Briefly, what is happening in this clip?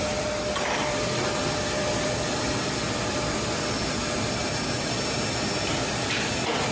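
Steady machine whooshing noise, like a blower or vacuum, with a few sharp knocks scattered through it.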